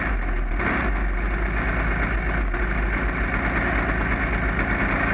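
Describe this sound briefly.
Jr. dragster's single-cylinder engine idling steadily, heard close up from the car itself.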